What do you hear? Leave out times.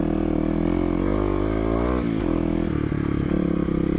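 Kawasaki KLX250's single-cylinder four-stroke engine running under way off-road.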